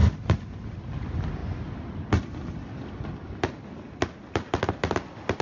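Aerial firework shells bursting overhead: two heavy booms right at the start, another about two seconds in, then a quick run of sharp cracks in the last two seconds, with a low rumble between them.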